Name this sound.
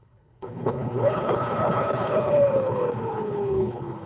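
floor sander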